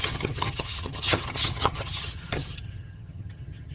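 Paper banknotes rustling and crinkling faintly as a small stack of dollar bills is handled, in a few light crackles over the first couple of seconds, then quieter.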